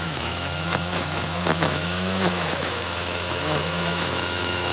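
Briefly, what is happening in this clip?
Gas string trimmer's two-stroke engine running, its pitch rising and falling repeatedly as the throttle is worked while the line cuts grass, with scattered sharp clicks.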